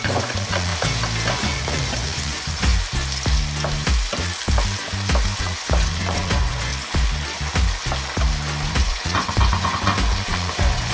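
Rice, peas and peppers sizzling in a non-stick frying pan while a wooden spoon stirs them, with frequent scrapes and knocks of the spoon against the pan.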